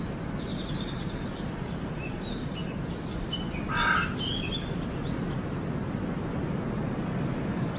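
Small birds chirping and calling here and there over a steady outdoor background hiss, with one louder, brief sound about three and a half seconds in.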